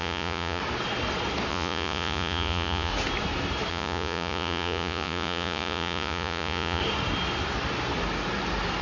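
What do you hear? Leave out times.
Steady low background rumble, like distant traffic, with faint intermittent high tones and a couple of faint light taps.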